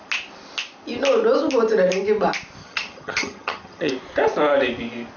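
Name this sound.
finger snapping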